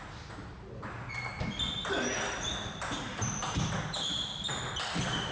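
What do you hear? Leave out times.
Table tennis ball clicking rapidly back and forth between bats and table through rallies, each hit a short sharp tick, in a reverberant sports hall. Voices carry in the background.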